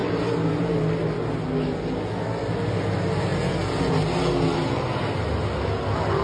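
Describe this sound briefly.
IMCA RaceSaver sprint cars' V8 engines running on a dirt oval, heard from the grandstand as a continuous engine sound whose pitch rises and falls as the cars go around.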